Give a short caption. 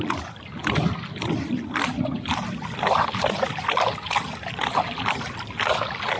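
A small fishing lure being twitched across the water's surface close to the bank, splashing and spluttering over and over.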